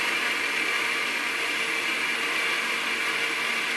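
Countertop electric blender running at a steady speed with a full jar of milk and strawberry paste, a continuous motor whine over the churning liquid.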